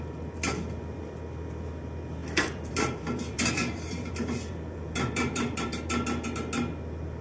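Metal utensils clinking against a metal pot while pasta is reheated in boiling water: a series of sharp clinks, with a quick run of them around the middle and a louder one near the end, over a steady low hum.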